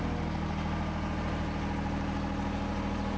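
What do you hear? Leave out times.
Road roller's diesel engine running steadily, with an even, pitched hum.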